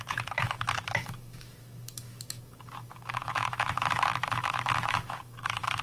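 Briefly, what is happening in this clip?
Fast continuous typing on a custom 60% mechanical keyboard with lubed Gateron Milky Brown tactile switches, an aluminium plate, PBT keycaps and a walnut wood case: a dense stream of keystrokes.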